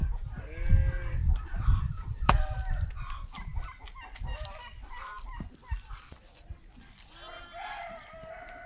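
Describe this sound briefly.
Farmyard chickens calling.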